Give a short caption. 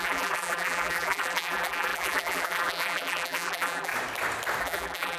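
Audience applauding.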